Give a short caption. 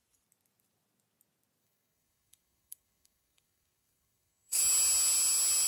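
Handheld rotary tool spinning a grinding stone against the rusty aluminium cup of a speedometer's cup-and-shaft assembly to clean it.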